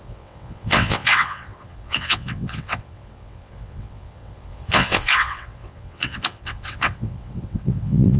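Two sharp shots from a BSA R10 MK2 regulated pre-charged pneumatic air rifle, about four seconds apart, each with a short ringing tail. A few lighter clicks follow each shot.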